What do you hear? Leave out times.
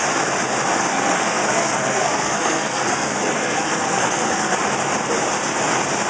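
Puffed-snack extrusion line machinery running: a steady, even noise with no distinct rhythm or single event.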